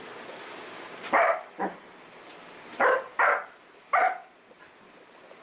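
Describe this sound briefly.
Six-month-old German Shepherd puppy barking.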